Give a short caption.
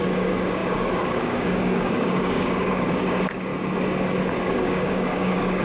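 Personal watercraft engine running steadily at high revs to power a flyboard, under a hiss of water spray.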